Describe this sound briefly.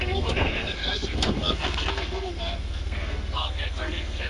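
Jeep engine running at low revs as it crawls up a rock ledge.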